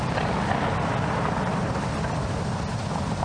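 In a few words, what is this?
sound effect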